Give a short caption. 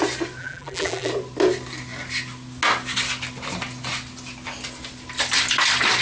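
Plastic shaker bottle being handled while mixing a powdered amino drink with water: a few sharp plastic clicks as the lid is screwed and snapped shut.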